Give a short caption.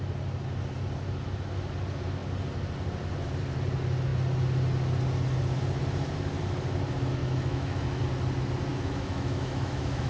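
Union Pacific diesel freight locomotives approach and pass close by, their engines running with a low steady drone that grows louder.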